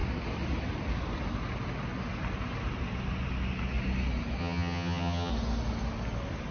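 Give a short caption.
Road traffic on a city street.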